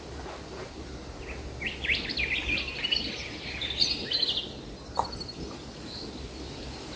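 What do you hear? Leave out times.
Birds twittering.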